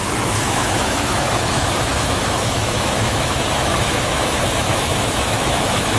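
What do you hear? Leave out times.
Steady rush of a small stream running fast and swollen after rain.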